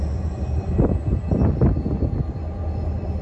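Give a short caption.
Aurizon diesel-electric freight locomotives rumbling steadily as they crawl through a level crossing.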